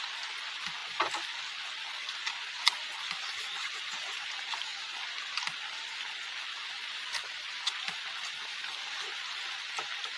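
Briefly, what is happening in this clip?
A person eating with their hand.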